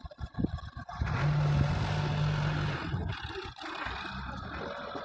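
A steady engine-like hum with a hiss swells in about a second in and eases off after about three seconds. Irregular low rumbling runs underneath.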